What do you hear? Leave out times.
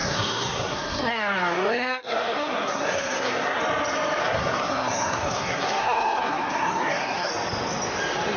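Basketball game in an echoing sports hall: the ball bouncing on the wooden floor, many short high squeaks of players' shoes, and the voices of players and spectators.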